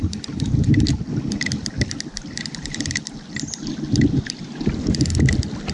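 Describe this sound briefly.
Spinning reel and rod working against a hooked salmon: fast, irregular clicks and rattles from the reel, mixed with water splashing and low handling bumps.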